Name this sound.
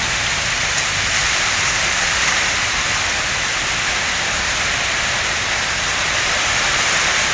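hiss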